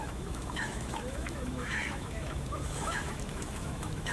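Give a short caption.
Wild geese and ducks calling, a scatter of short honks and quacks over a steady low rumble.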